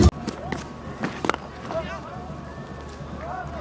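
Cricket bat striking the ball: a single sharp crack about one and a half seconds in, over quiet ground ambience.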